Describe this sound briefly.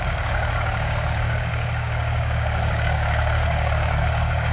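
Mahindra 275 DI tractor's diesel engine running steadily under load while driving a 7-foot rotavator through the soil.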